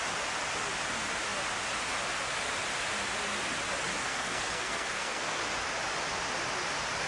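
Steady rush of water falling down the walls of the 9/11 Memorial reflecting pool into the basin, an even wash of noise with no breaks.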